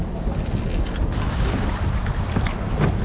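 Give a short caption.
A boat's motor running, with wind buffeting the microphone and water noise around the hull.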